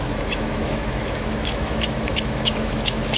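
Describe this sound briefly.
Cat lapping water from a pet drinking fountain.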